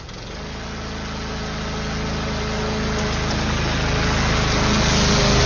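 Lawn mower engine running with a steady note, growing gradually louder from near silence.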